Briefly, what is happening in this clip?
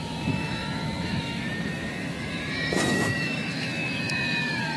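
Parkzone P-47 electric RC plane's motor and propeller whining faintly as it flies low on its approach to land, the pitch dipping downward in places.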